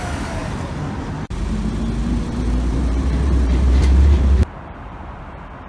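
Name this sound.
traffic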